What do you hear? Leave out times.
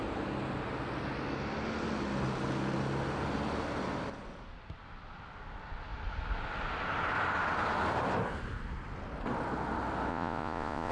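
Camouflaged Mercedes GLA prototype driving along a snow-covered road.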